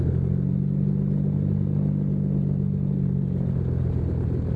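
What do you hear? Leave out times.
The twin de Havilland Gipsy Major piston engines of a DH84 Dragon biplane, heard loud from inside the passenger cabin.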